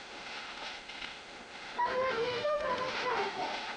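A young child's voice, about two seconds in: a high, wordless vocal sound lasting about a second and a half, its pitch wavering and then falling. Before it there is only faint handling noise over a steady background hiss.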